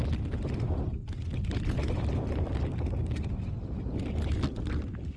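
Wind buffeting the microphone of a mountain bike as it rides a dirt singletrack, over a steady low rumble of knobby tyres on dirt and dry leaves. Frequent short clicks and rattles as the bike jolts over bumps.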